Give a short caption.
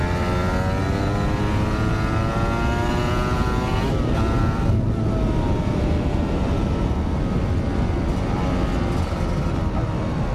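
Motorcycle engine heard from the rider's seat while riding, rising in pitch as it accelerates and dropping back several times as the throttle is opened and closed, over a steady low rush.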